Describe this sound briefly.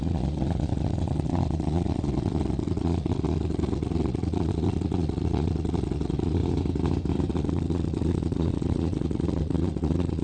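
Mazda 20B three-rotor rotary engine in a 1993 RX-7 idling steadily after a completely cold start.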